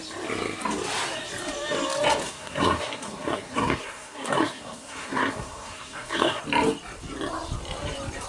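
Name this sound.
pig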